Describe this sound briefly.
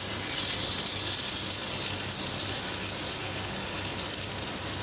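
Deep-fried tofu pieces sizzling in a heated, steaming stone bowl.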